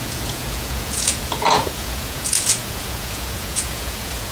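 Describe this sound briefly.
Dry leaves torn and crumbled by hand, with faint irregular crackles as the pieces drop into a small jar.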